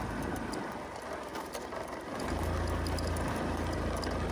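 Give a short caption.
Wind rumble on the microphone and tyres rolling over a dirt forest track while riding along it.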